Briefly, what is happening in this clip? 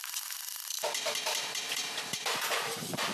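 Rapid metallic knocking and clanking of steel tools on a loader's steel wheel hub.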